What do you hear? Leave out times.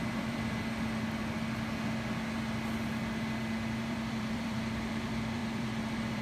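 Fire engine's diesel engine running steadily at the scene: a constant low hum with a faint high whine above it.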